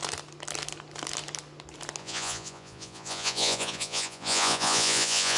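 Plastic fruit-snack wrapper crinkling in the hand. The crinkling grows louder and denser a little past halfway as the pouch is torn open.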